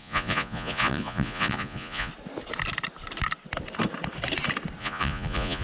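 Footsteps of hikers walking on a dry dirt forest path strewn with leaves. They start a moment in and keep a steady rhythm of about two to three steps a second.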